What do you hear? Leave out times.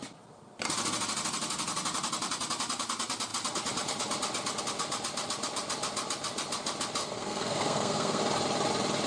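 A pump runs steadily to drive the frame machine's hydraulic ram through a pull.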